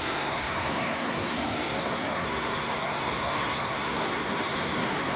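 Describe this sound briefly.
Steady, loud rushing noise of heat-treatment shop machinery around a gas carburising furnace and its quench tank.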